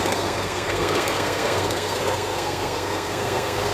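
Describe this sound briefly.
A diesel engine idling steadily, a constant low hum with no revving or load changes.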